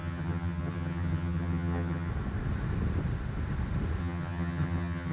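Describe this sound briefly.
Steady wind buffeting a camera microphone moving at road speed, a loud rumbling roar with no breaks.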